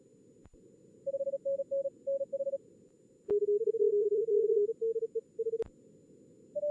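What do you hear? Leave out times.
Software-simulated Morse code (CW) contest traffic: fast keyed tones at around 40 words per minute on several pitches, from low to mid, sometimes two signals at once from the two radios. The tones sit over a steady hiss of filtered receiver noise.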